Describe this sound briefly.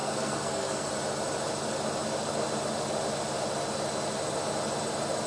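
Automatic washing machine running its drain cycle.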